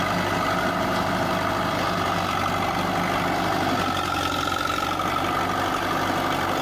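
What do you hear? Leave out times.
Caterpillar D4 crawler tractor's four-cylinder diesel engine running steadily while the machine tows a scraper along a dirt path.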